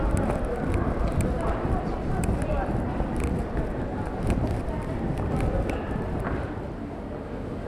Кировоградская ул., влад, Москва, Россия - Buying greens at the market
Buying greens at the market. There are few people there because of the New Year's holidays.
8 January 2022, 16:00